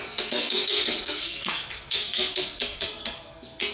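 A quick, irregular run of sharp clicks, several a second in clusters, with short gaps between the runs.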